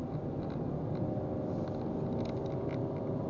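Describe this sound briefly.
Interior noise of a Nissan Dayz with its 660 cc turbocharged three-cylinder, driving: a steady engine and tyre drone.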